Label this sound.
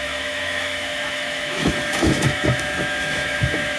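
cardboard box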